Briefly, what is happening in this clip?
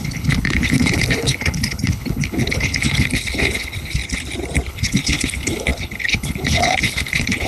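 Cane Corso puppy gnawing on a toy hammer: irregular teeth scraping and clicking with wet mouth sounds, going on and off throughout.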